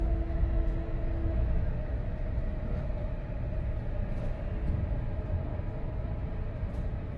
Tamsui-Xinyi Line, Taipei City - In the subway